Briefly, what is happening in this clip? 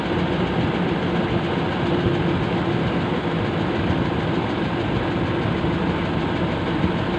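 Fishing boat's engine running steadily, an even drone with a constant hum that does not change.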